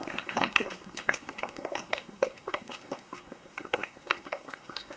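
Water draining through a washer from one plastic bottle into another as a tornado-in-a-bottle vortex. It makes a quiet, irregular gurgle of many small pops and clicks as air bubbles up through the neck.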